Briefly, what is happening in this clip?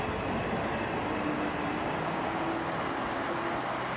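JR Shikoku 1000 series diesel railcar idling with a low, even throb.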